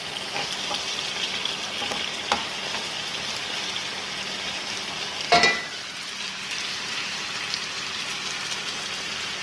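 Chicken adobo sizzling in a frying pan as its sauce cooks down and thickens, stirred with a wooden spatula, with a few light clicks. A sharp knock about five and a half seconds in.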